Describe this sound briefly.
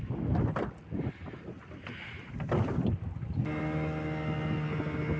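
Wind on the microphone on an open fishing boat.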